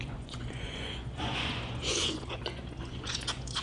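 Close-up eating sounds of thin cold noodles in sauce: two hissing slurps about a half and one and a half seconds in, then wet chewing and lip smacks as a chopstick load of noodles is sucked into the mouth near the end.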